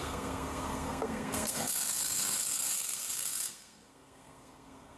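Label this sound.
welder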